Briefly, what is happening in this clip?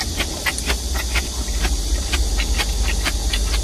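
Eating sounds: wooden chopsticks clicking and scraping against a stainless-steel bowl, with chewing, as many small irregular clicks over a steady low hum.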